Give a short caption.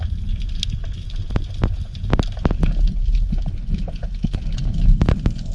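Underwater sound picked up by a camera in its housing: a steady low rumble of moving water, with scattered sharp clicks and crackles.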